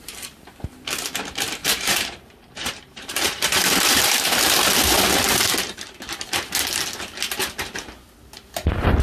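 Thin clear plastic bag crinkling and rustling in several bursts as a hand rubs a cat lying inside it and the cat shifts about, with a quick run of sharp knocks near the end.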